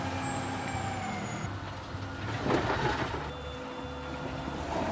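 Caterpillar wheel loader's diesel engine running under load while it tips a bucket of earth into a trailer, with a loud rush of falling soil about two and a half seconds in.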